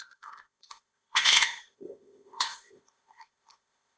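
Handling noises while a small glass bud vase is measured: faint clicks, a short rattling burst about one and a half seconds in, a brief low tone, and a sharp click shortly after.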